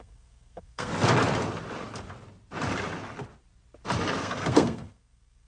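Classroom sliding door rolling along its track in three noisy pushes, the last ending in a bang as it slams shut. A couple of soft, evenly spaced taps come first.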